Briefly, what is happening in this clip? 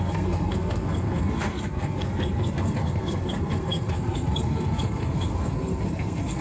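Tractor-PTO-driven Herbst compact agri-crusher running, with steady machine noise and frequent sharp clicks and clatters as stone and brick break through its jaws.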